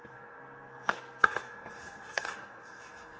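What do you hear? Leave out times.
Trading cards being handled and flipped through by hand.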